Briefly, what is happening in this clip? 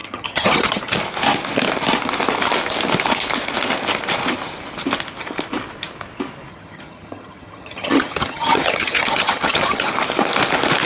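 Foil-lined snack bag crinkling as fingers dig through the small crackers inside, in three bursts of rustling separated by short pauses.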